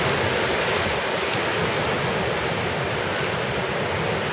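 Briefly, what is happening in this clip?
Strong blustery wind howling in a steady rush, with wind buffeting the microphone.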